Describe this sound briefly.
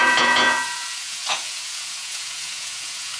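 Spinach and vegetables sizzling steadily in a frying pan, with a wooden spatula scraping and knocking against the pan as they are stirred.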